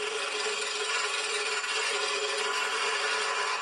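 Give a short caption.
SKIL 8-inch 3-amp bench grinder's 60-grit wheel grinding a steel rod: a steady, gritty rasp over the running motor.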